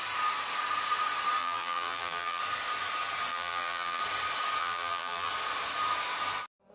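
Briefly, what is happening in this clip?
Handheld hair dryer blowing: a steady rush of air with a high whine.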